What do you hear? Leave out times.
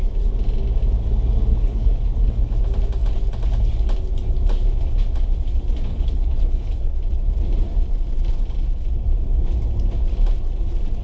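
Volvo B9TL double-decker bus under way, its rear-mounted Volvo D9 six-cylinder diesel and drivetrain giving a low drone that strengthens and eases several times as it pulls and backs off. Scattered clicks and rattles ride over it.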